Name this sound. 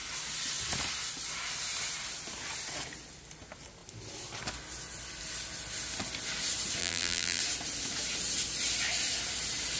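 hiss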